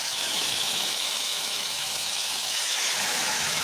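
Masala-marinated chicken pieces sizzling in hot coconut oil on a flat nonstick tawa as they are laid in; a steady, high hiss.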